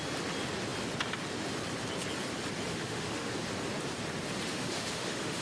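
Fast-flowing river water rushing steadily over shallow rapids.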